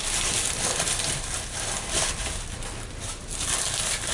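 Paper towel rustling and crinkling as hands press and pat it around a wet raw chicken breast to blot off the water: a faint, irregular run of soft rustles and pats.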